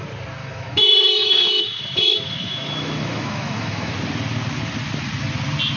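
A vehicle horn sounds twice: a long honk about a second in, then a short toot, ringing on briefly in a concrete underpass. A motorcycle engine runs steadily underneath.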